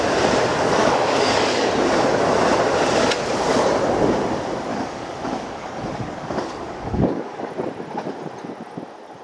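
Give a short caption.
PKP Intercity ED160 (Stadler FLIRT) electric multiple unit approaching and passing through the station at speed.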